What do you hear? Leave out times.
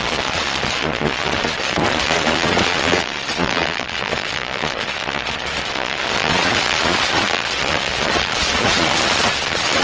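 Storm surf breaking and surging against a rock breakwater in strong wind.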